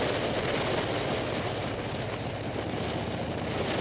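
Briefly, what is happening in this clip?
Motorcycle engine running at a steady cruise with heavy wind rush on the microphone.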